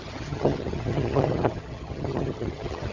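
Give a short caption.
Gusty onshore wind buffeting the microphone over rough surf washing onto the shore, the rising wind ahead of an approaching hurricane.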